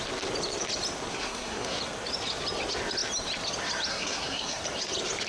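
Small birds chirping in quick, repeated short calls over a steady outdoor background hiss.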